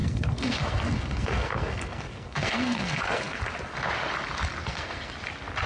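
A rolled rock bouncing and crashing down a forested hillside: a string of uneven knocks roughly a second apart.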